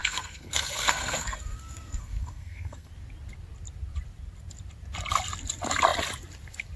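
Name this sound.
fish splashing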